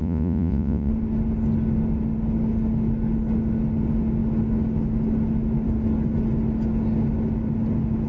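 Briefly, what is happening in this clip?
Steady cabin noise of a Boeing 737 MAX in flight, heard from a window seat beside the engine: a low rumble of airflow and CFM LEAP-1B turbofans with a constant low hum.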